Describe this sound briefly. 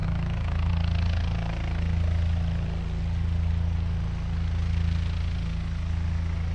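Helicopter in flight.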